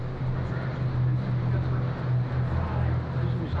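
Noisy mobile-phone recording of an airport gate area: a steady low hum under constant hiss, with faint, indistinct voices and a man's "uh" near the end.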